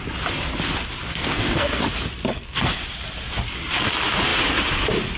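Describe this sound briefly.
Rummaging through a dumpster: irregular rustling of trash bags and items, with scattered knocks and clatters.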